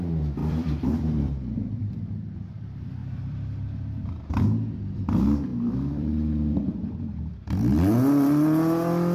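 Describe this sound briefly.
The 1972 Toyota Corolla's engine is revved several times, its pitch climbing and falling with each blip.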